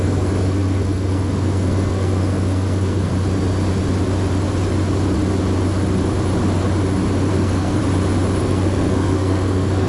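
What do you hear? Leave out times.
Cessna 208 Grand Caravan's PT6A turboprop engine and propeller at takeoff power, heard from inside the cabin during the takeoff roll and lift-off.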